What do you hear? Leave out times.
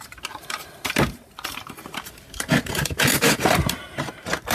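Plastic parts of a vacuum-cleaner power nozzle being handled and fitted together: irregular clicks, knocks and scraping of the housing, with rustling from gloved hands.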